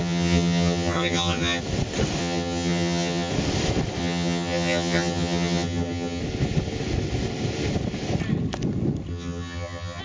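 Wind buffeting the microphone over water sloshing around a small open boat at sea, with a few brief snatches of voice.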